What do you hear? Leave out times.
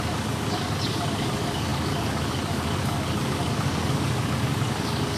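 Steady low rumble of outdoor background noise.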